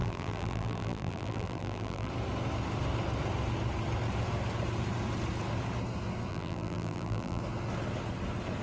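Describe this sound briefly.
International Harvester 886 tractor's six-cylinder diesel engine running steadily as the tractor is driven.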